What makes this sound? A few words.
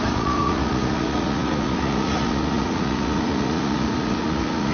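reversing alarm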